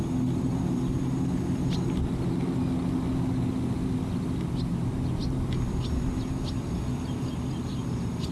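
Steady low drone of a distant engine, with a few short, high bird chirps scattered through it.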